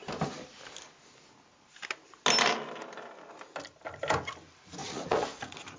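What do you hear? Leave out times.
Wooden 2x4 framing around a bathtub being pushed and knocked into line: irregular wooden knocks, scrapes and rubbing.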